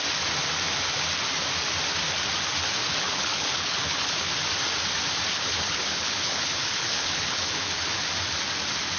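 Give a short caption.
Small waterfall splashing over shale ledges into a pool, a steady rushing hiss that slowly fades.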